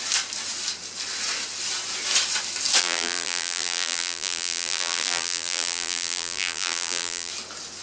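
Plastic packaging bags rustling and crinkling as they are handled, with a sharp crackle about three seconds in and smaller ones after it.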